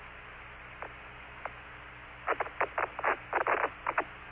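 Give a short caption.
Apollo lunar surface radio loop: a steady hiss and hum with short bursts of radio noise and runs of quick clicks. The sound is cut off in the highs like a voice channel.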